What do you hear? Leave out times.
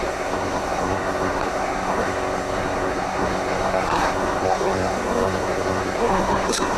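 River water rushing steadily over a flowing stretch.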